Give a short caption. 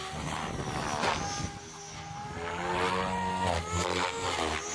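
Electric Tron 7.0 RC helicopter in flight: the Xnova brushless motor's whine and the main rotor blades' whooshing chop. The pitch rises and falls as the helicopter is thrown through aerobatic manoeuvres.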